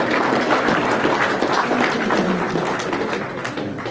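Audience applauding: dense clapping from many hands that starts to die down near the end.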